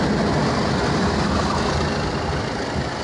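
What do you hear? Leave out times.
Colas Rail Class 37 diesel-electric locomotives with English Electric V12 engines running through with a test train. The engine note comes in as the train approaches.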